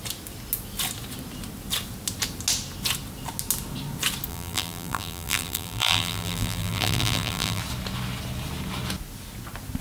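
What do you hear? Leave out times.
Clear slime squeezed and folded by hand, giving scattered small sticky clicks and pops.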